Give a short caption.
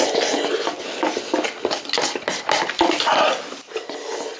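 Two people eating spicy instant noodles from paper cups: irregular slurping and chewing, with chopsticks clicking against the cups.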